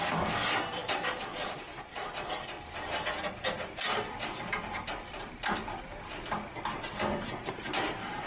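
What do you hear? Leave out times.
Metal-framed glass front panel of a gas fire being handled and refitted into the firebox.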